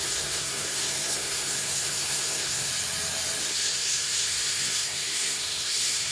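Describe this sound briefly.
A workshop tool abrading metal with a steady, rough hissing noise.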